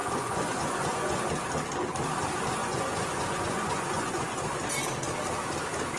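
Electric ice-shaving machine running, its blade shaving a block of ice into fine, powdery snow ice that falls into a hand-held bowl: a steady mechanical rasp with one sharp clink about one and a half seconds in, cutting off near the end.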